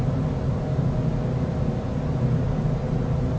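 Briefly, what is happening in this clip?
Steady low hum of room background noise, even throughout, with no distinct events.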